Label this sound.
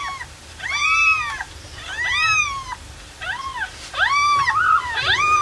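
cat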